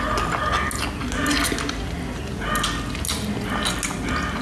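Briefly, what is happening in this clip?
Close-up chewing and wet mouth clicks of someone eating rice and chicken curry, with soft squelches of fingers in the rice. A few short hums break in.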